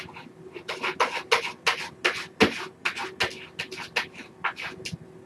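Cat scraping cat litter to cover its waste: a run of quick, dry, faint scratches, about four a second, that stops about five seconds in.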